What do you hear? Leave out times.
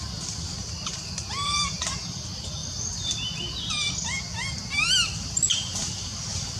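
Baby macaque giving a series of short, high squealing cries, some rising and some arching in pitch, in irregular bunches: the distress crying of an infant wanting its mother.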